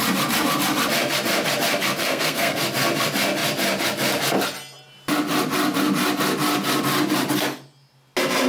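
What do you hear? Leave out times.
Handsaw cutting through a wooden board in fast, steady strokes, taking corners off a round seat blank to rough out the circle.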